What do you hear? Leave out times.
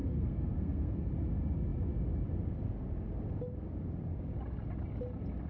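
Airbus A320 cabin noise during the descent: a steady low roar of the engines and rushing air.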